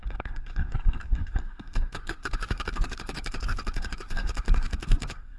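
Paintball marker firing a rapid string of shots, about a dozen a second, for roughly three seconds, then stopping abruptly. Before that, running footsteps and the knocking of gear as the player moves.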